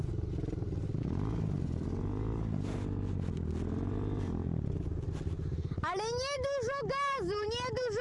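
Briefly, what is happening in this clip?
Dirt bike engine running steadily under the rider while riding over a dirt track, with wind noise on the microphone.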